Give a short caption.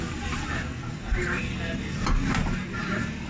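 Sharp knocks and clatters from the car's rear seat backrest being handled and pushed into place.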